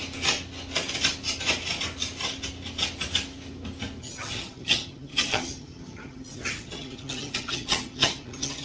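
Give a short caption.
A hand tool rasping and scraping at the edge of a drywall ceiling hole in short, uneven strokes, trimming the hole wider to fit a recessed light. A steady low hum runs underneath.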